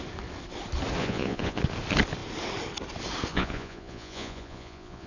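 Handling noise of a foam bait box worked by hand close to the microphone: irregular rustling with a few soft clicks, the sharpest about two and three and a half seconds in.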